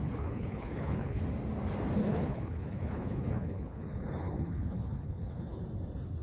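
Jet noise from a four-engine Boeing VC-25 climbing away after takeoff: a loud, steady rumble of its turbofans at climb power, peaking about two seconds in.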